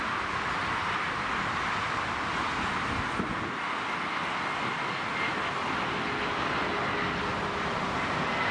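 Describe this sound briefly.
Airbus A320 twin-jet on final approach with gear down.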